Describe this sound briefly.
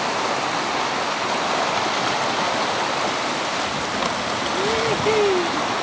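Steady rush of river water flowing through a cave.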